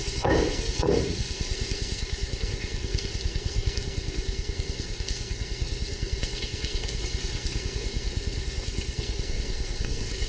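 Honey mushrooms sizzling as they fry in olive oil in a very hot pan, with two sharp knocks about half a second in. The hiss is steady, and the mushrooms are starting to break down and give off water.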